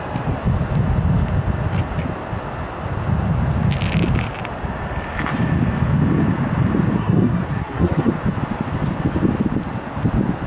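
Wind buffeting the camcorder microphone in uneven gusts, with a brief higher rustle about four seconds in.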